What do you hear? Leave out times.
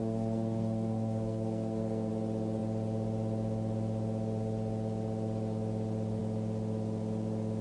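Titan Tornado light aircraft's engine and propeller running steadily at takeoff and climb power: an even, muffled drone with no change in pitch.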